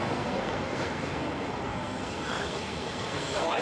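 Steady, even hum of city street traffic with no distinct events.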